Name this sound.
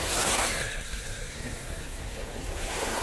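sea waves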